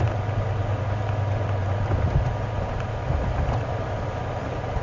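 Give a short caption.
Steady low hum with a faint buzz over it, with a few light clicks of keyboard typing.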